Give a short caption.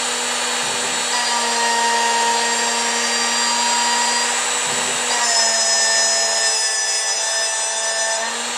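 CNC mill's spindle and carbide end mill cutting aluminum at a 70 mil depth, a steady machining whine made of several high tones.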